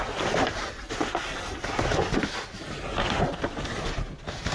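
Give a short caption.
Plastic trash bags and packaging rustling and crinkling, with scattered sharp clicks and knocks of items being shifted, as hands dig through the rubbish in a dumpster.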